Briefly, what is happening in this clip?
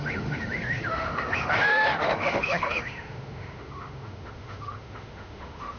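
A flock of domestic geese honking, many calls overlapping in a loud chorus.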